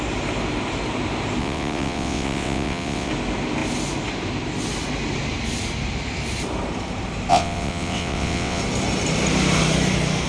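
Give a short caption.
Street traffic.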